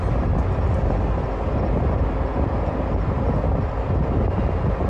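Toyota 4Runner's engine running steadily at idle while the SUV sits stuck on a rocky climb, its rear wheels short of grip, with a low rumble and outdoor wind noise.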